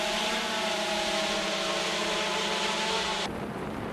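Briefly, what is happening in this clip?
DJI Phantom 2 quadcopter hovering, its propellers giving a steady, many-toned hum.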